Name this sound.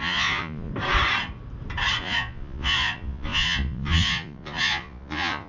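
griddle scraping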